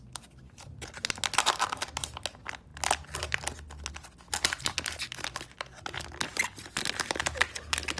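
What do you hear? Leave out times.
Glossy black plastic wrapper of a sports-card pack crinkling and tearing as it is pulled open by hand.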